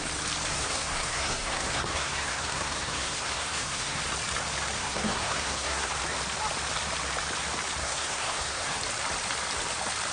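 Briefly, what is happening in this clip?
Steady splashing of a stream of water pouring down into a pond.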